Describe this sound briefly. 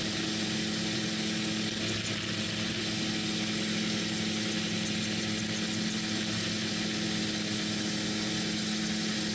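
MTO Sport autogyro's engine and pusher propeller droning steadily in flight, heard from the open cockpit with airflow rushing past.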